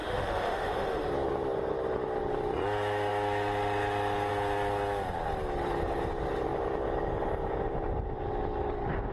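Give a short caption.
Goped GTR scooter's small two-stroke engine running under way.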